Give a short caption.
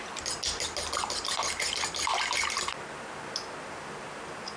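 Baking prep handling sounds: a knife cutting a block of butter, and scattered clicks and taps of utensils against bowls and a scale.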